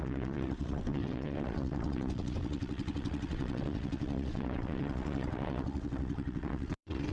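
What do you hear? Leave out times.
Motorcycle engine running under way, a fast, even pulsing beat with shifting load.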